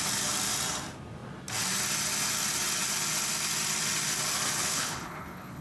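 Atlas model-railway turntable drive whirring through its gears as it slowly rotates a Walthers HO turntable bridge. The higher whir drops away briefly twice, about a second in and again near the end, while the low hum carries on.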